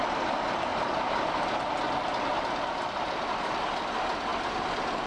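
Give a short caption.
Class 45 'Peak' diesel-electric locomotive D123 passing, its Sulzer twelve-cylinder diesel engine running steadily.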